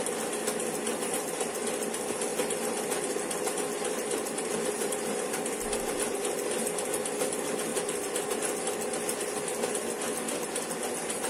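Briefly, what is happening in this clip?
Circular linking machine running steadily, its needle chain-stitching a knitted waistband onto the trouser panels as the dial turns. A steady hum with fast, even ticking from the stitching.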